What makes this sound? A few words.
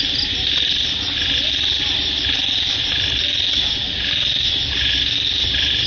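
frogs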